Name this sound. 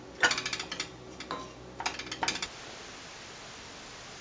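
spatula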